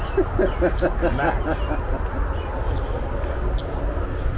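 A man laughing briefly, a quick run of short 'ha-ha' syllables over about the first second and a half, over a steady low rumble of wind on the microphone. A few faint bird chirps come through.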